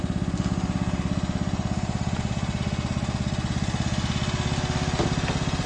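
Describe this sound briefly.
Small petrol engine of a portable Belle power unit running steadily at constant speed.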